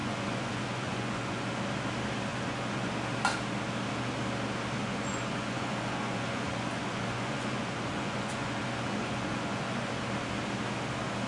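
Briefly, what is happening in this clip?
Steady hum and rushing air of commercial kitchen fans.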